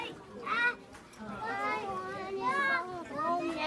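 Young children's voices calling out and chattering in a classroom, with no clear words.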